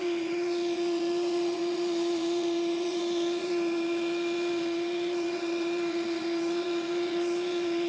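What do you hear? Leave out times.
Black & Decker PD1200AV 12-volt car vacuum cleaner running steadily at full suction, a motor whine over rushing air, with its bristle brush head working over the ribbed plastic of the centre console.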